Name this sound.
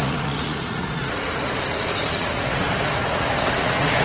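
truck engine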